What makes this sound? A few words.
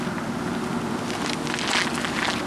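footsteps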